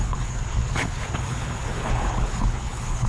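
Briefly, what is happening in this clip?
Outdoor background sound: a faint steady insect trill over a low rumble, with a few scattered faint clicks and taps.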